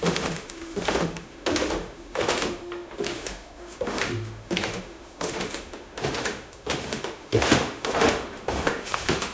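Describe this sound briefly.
Footsteps going down wooden stairs and along a hallway floor, mixed with rustling and knocks from a hand-held phone being carried.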